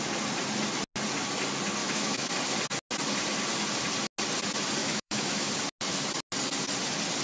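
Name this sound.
brush machine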